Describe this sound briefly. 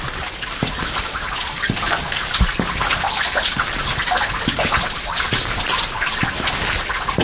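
Water dripping in a cave: many irregular drops falling over a steady trickle of running water.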